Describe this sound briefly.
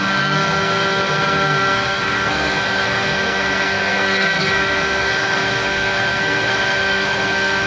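CNC milling machine running, its spindle driving an end mill through a metal block: a steady mechanical whine made of several held tones.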